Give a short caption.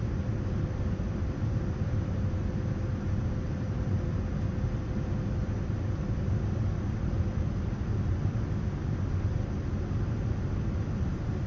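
Steady, unbroken rumble of a Boeing 787-9 in flight, engine and airflow noise as heard inside the passenger cabin.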